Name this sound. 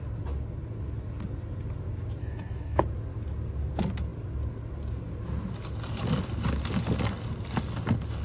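paper rustling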